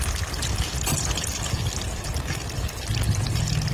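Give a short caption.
Breaded chicken nuggets deep-frying in hot oil in a pan: a steady sizzle dotted with sharp crackles and pops.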